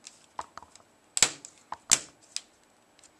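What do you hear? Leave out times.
Plastic screen bezel of a Sony VAIO notebook being pried off by hand: irregular sharp clicks and snaps as its clips let go, with a few short stretches of plastic scraping.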